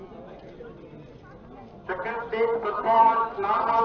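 Speech only: a faint murmur of background voices, then from about halfway a clear voice speaking loudly.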